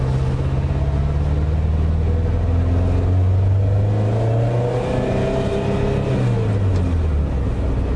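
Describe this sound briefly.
1977 Ferrari 308 GT4 Dino's V8 engine heard from inside the cabin, running steadily at low revs.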